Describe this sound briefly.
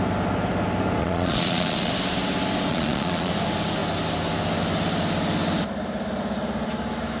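Steady machinery hum from a standing electric locomotive.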